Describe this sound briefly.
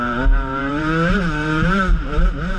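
Enduro motorcycle engine under way on a dirt trail, its pitch rising and falling again and again as the throttle is opened and closed.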